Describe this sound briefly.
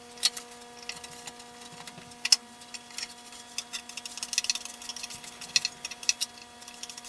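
Hand screwdriver driving wood screws through a quilt rack's wooden end upright into a closet rod: irregular small clicks, ticks and rubbing scrapes from the screwdriver and the wood.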